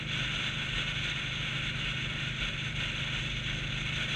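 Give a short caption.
Indian Scout V-twin motorcycle cruising at steady highway speed: a constant low engine drone under loud, even wind and road noise.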